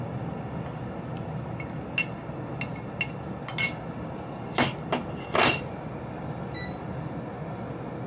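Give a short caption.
Light clinks of a metal spoon against a small glass cup as potato-starch slurry is stirred.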